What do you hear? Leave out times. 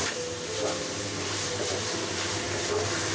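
Snow peas and baby squid sizzling in a stainless steel wok, stirred with a wooden spatula that knocks and scrapes against the pan now and then.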